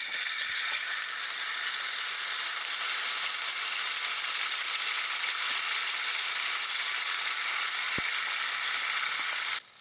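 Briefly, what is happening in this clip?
Pork belly frying in its fat on a griddle pan, with kimchi frying among the slices: a steady, crackling sizzle.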